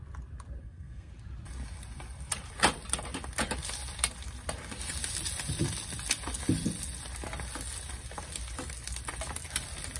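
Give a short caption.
Sharp clicks, taps and knocks of small objects being handled.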